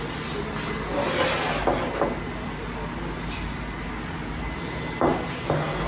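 A ceramic mug holding a paper drip-bag coffee filter being picked up and handled, with a few light knocks and taps, then one sharp clack about five seconds in as it is set down on the countertop, followed by a lighter knock. A steady low hum runs underneath.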